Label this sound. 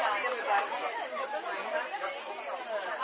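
crowd chatter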